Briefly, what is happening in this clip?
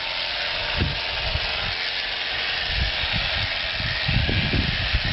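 Electric sheep-shearing handpiece running as it cuts through the fleece: a steady hiss with a faint motor hum. Irregular low thumps and rumbles sound under it.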